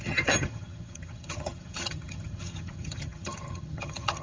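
Small irregular metal clinks and clicks from a 1/4-inch drive socket, swivel joint and extension being worked on a loosened nut, with one sharp clink about half a second in, over a low steady hum.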